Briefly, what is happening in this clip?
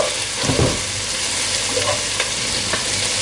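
Sliced onions frying in oil in a nonstick pot, being sautéed toward brown: a steady sizzle.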